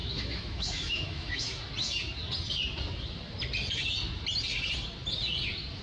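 A series of short, high-pitched chirping animal calls, each falling in pitch, repeating every half second or so and bunching together about four seconds in, over a steady low background rumble.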